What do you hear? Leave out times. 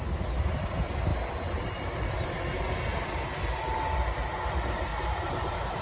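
Passenger multiple-unit train running past, a steady low rumble of wheels on rail.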